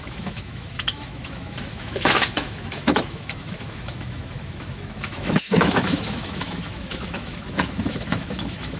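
Short, high-pitched squeals and cries from young long-tailed macaques as a large adult pries food from them. There are a few separate outbursts, the loudest about five and a half seconds in, with a sharp knock near the end.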